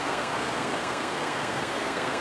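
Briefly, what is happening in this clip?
Steady rushing of a nearby creek's rapids, with runoff dripping from the top of an old timbered mine adit into a flooded pool.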